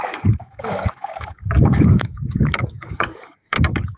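Water splashing and sloshing in irregular bursts, with low rumbling knocks loudest a little under two seconds in.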